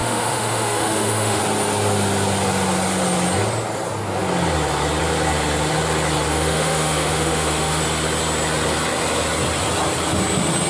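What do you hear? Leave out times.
Diesel engine of a Hino 500 dump truck loaded with rock, labouring up a steep grade and growing louder as it nears.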